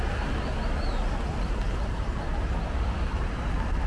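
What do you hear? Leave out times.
Steady city ambience on a rainy day: a continuous low rumble of road traffic under an even hiss, with no distinct events.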